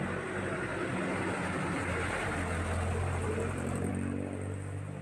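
A motor vehicle's engine running close by, swelling to its loudest a little past the middle and then easing off as it passes.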